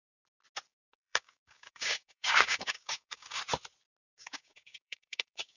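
A picture book's page being turned by hand: a short, quiet paper rustle about two to four seconds in, with a few faint clicks and taps of paper before and after.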